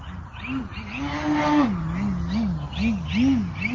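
Electric RC aerobatic plane in flight, its Dualsky 530KV motor and 16x7 carbon prop whining up and down in quick pulses of throttle. About a second and a half in the pitch holds high and grows loudest, then falls away.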